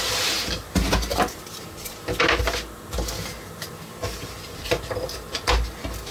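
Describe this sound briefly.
Cardboard jigsaw puzzle pieces handled on a plastic puzzle tray and a tabletop: scattered light taps and clicks as pieces are lifted out, set down and pressed into place.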